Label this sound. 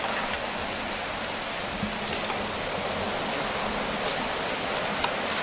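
ambient noise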